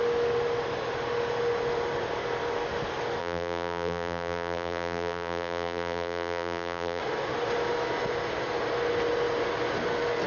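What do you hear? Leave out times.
Class 92 electric locomotive standing with its cooling fans running: a steady blowing drone with a constant mid-pitched whine on top.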